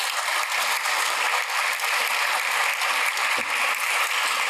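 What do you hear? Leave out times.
Audience applauding.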